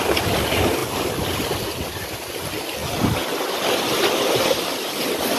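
Sea waves washing against the rocks below, with gusts of wind buffeting the microphone now and then.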